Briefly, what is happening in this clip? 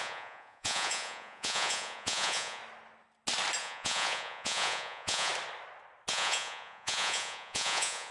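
AR-15 pistol with a CMMG .22LR conversion kit firing semi-automatic .22LR rounds.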